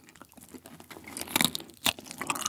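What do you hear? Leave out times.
Close-miked crunching and chewing of galbi-sauced fried chicken.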